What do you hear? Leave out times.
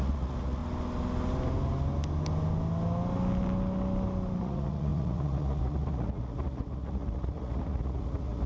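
Motorboat engine running under way, with wind buffeting the microphone.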